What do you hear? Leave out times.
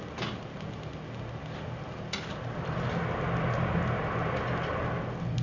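Metal tool scraping and clinking through the coal of a blacksmith's forge as the fire is lit, over a steady low hum from the forge's air blower.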